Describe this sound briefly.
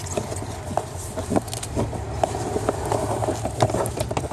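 Wire being pulled by hand through a rubber firewall grommet and rubbing against the truck's wiring harness: irregular scraping, rustling and light clicks over a steady low hum.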